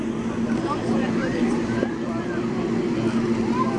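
Crowd voices chattering over a steady low hum from an idling train.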